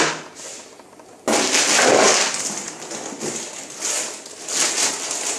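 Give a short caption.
Plastic packaging bags crinkling and rustling, with cardboard box and hand-handling noises, as parts are lifted out and unwrapped. It comes in irregular spells.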